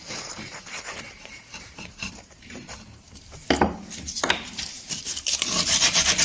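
Sandpaper rubbed by hand over a white-painted wooden table leg, faint at first, then quick, even back-and-forth strokes getting louder over the last couple of seconds. Two knocks come around the middle.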